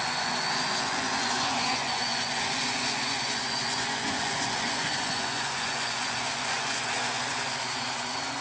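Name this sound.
quadcopter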